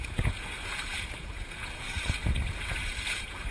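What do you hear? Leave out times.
A shallow stream running over gravel, with wind buffeting the microphone and scattered low thumps.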